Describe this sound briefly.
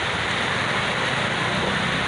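Steady rushing of fast-flowing floodwater running down a street, with a car and motorbikes wading and splashing through it.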